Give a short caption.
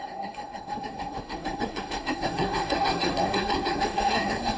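Narrow-gauge steam locomotive running, heard from the footplate.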